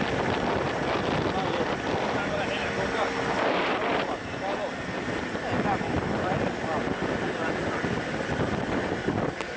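Wind rushing over the microphone and road noise from a moving car, with indistinct voices in the mix.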